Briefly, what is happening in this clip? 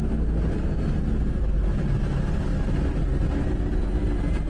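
Cabin noise inside a moving city bus: a steady, deep engine and road rumble with a few light clicks and rattles.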